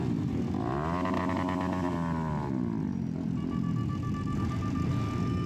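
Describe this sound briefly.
Several heavy sport motorcycles idling, their riders blipping the throttles so the engine note repeatedly rises and falls, with a couple of longer revs.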